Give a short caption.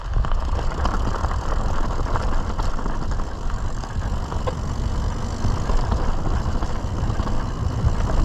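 Mountain bike riding down a dry dirt and rocky singletrack: tyres rolling and crunching over dirt and stones, the bike rattling, with a few sharper knocks from rocks and roots, over a steady low rumble of wind on the camera.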